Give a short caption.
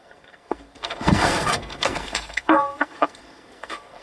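Domestic hens clucking.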